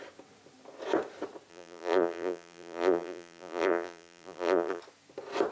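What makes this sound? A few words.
kitchen knife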